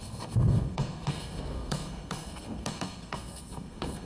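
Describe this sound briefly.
Chalk writing on a blackboard: a string of sharp, irregular taps as the chalk strikes the board, with faint scraping between the strokes.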